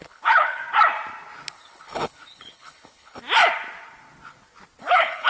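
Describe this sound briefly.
Dog barking during rough play over a stick.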